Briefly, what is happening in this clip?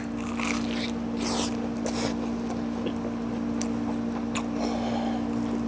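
Chewing and crunching on crisp deep-fried shrimp toast (menbosha), with sharp little crackles scattered throughout, over a steady low mechanical hum.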